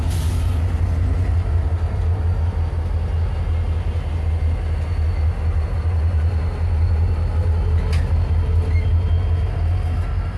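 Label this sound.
freight train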